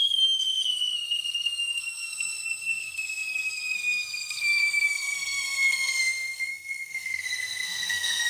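Homemade Yakult-bottle scream whistle bomb burning, giving one long, loud whistle whose pitch falls slowly and steadily.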